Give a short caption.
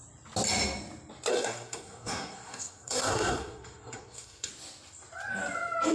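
Dishes being washed in a stainless-steel sink: plastic cups and a steel basin knocked together several times with short clatters.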